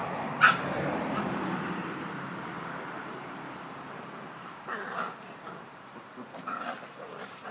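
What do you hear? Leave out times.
Six-week-old Akita puppies at play, making yips and small barks.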